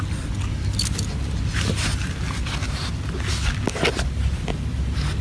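English bulldog rustling in the grass and chewing on bits of tree bark: scattered short crackles and scuffs, with a sharp click just before four seconds in. A steady low hum runs underneath.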